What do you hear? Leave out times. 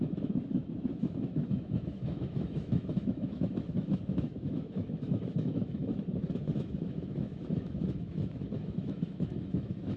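Heritage passenger train running along the line, its wheels rumbling and clattering steadily over the track, heard from an open carriage window.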